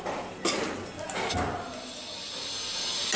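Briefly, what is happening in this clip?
Steel spatula scraping and clinking against an iron kadai and a steel plate while fried spice filling is scooped out of the pan.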